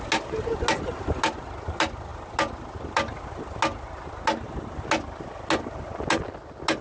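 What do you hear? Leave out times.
Steady hammering.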